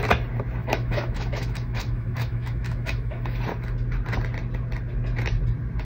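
Pages of a small paperback guidebook flipped through by thumb: a quick, irregular run of soft paper flicks.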